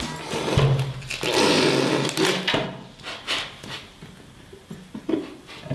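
Muffled hums and breathy noise from a man whose mouth is stuffed full of mini marshmallows. There is a low hum about a second in and again near the end, with a longer rush of breath in between.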